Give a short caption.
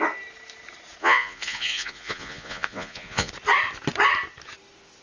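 Small poodle barking.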